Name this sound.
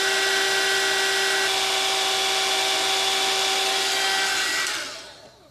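heat gun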